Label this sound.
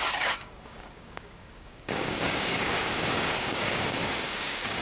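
campfire dousing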